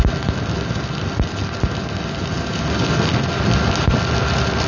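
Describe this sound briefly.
Stick-welding arc from a 2 mm electrode at about 60–70 amps on a MultiPro Solid 125 A-ST IGBT inverter welder: a steady crackling sizzle with scattered sharp pops.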